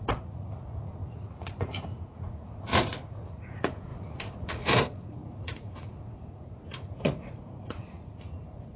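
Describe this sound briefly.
Irregular light clicks and taps of hand tools at work on a car's windshield frame, with a few sharper knocks scattered through, over a steady low hum.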